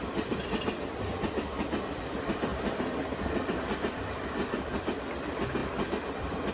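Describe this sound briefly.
Battery-powered toy steam train running around its plastic track: a steady, fast rattling clatter of its wheels and motor that goes on without a break.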